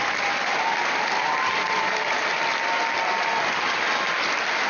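Concert audience applauding steadily, a dense patter of hand claps.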